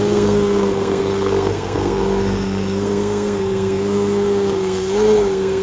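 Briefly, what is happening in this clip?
Propeller and motor of an Ultimate AMR 60 radio-controlled aerobatic biplane, droning on one pitch.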